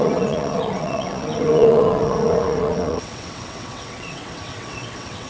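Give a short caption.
Outdoor ambience.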